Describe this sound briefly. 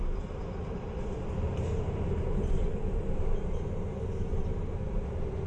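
MAN A22 single-deck city bus under way.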